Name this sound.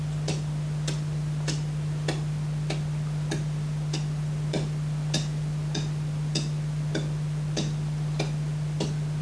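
ticking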